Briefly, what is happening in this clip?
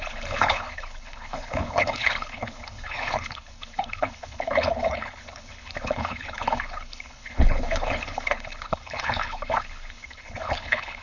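Kayak paddling.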